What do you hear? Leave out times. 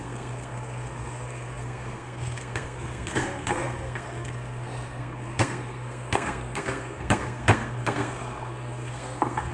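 Crab shells being cracked: a crunch of shell.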